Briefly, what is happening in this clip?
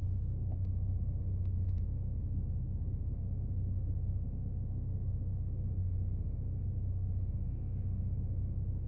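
Steady low rumble with a faint hum.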